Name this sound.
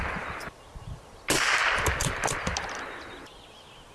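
rifle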